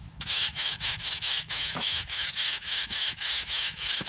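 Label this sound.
broom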